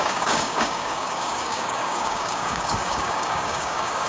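Steady hiss of heavy rain, with a sharp click about half a second in and a fainter one shortly after.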